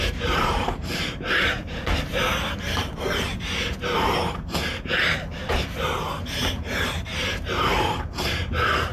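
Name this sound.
breathing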